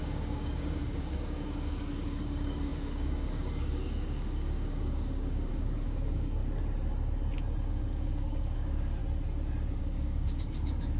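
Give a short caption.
Dodge Durango engine idling steadily.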